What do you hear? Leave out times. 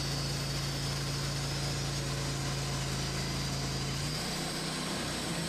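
Wood-Mizer LT40 portable bandsaw mill running, its engine driving the band blade through an ash log.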